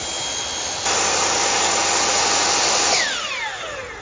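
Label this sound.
table saw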